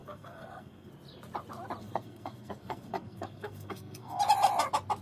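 Chickens clucking in short, repeated calls, with one loud, harsh squawk lasting under a second about four seconds in.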